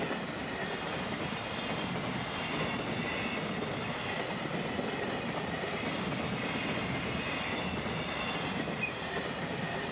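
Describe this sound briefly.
Long freight container train passing at speed, its wheels clattering over the rail joints.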